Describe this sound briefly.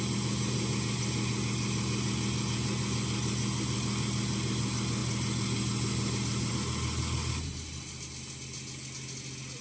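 Common rail test bench driving a Denso HP0 diesel supply pump through a test run.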